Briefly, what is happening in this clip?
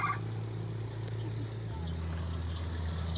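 Engines of a line of road vehicles (cars, a pickup truck and an open passenger minibus) driving past one after another, a low running drone that shifts in pitch and loudness as each vehicle comes by. Voices of passengers are heard now and then.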